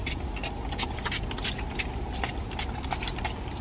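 A run of quick spritzes from a perfume spray bottle, over the low steady rumble of a car idling.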